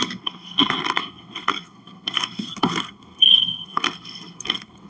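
Chunks of hardened, packed cornstarch being bitten and chewed: a run of irregular, crisp crunches. About three and a half seconds in there is a louder crunch, followed by a brief high whistle-like tone.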